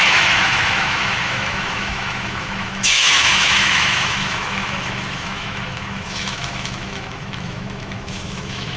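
Thin tomato dosa batter poured onto a hot cast-iron dosa tawa, setting off a loud sizzle that dies down over a few seconds. A second pour about three seconds in sets off another loud sizzle, which fades to a faint, crackling sizzle.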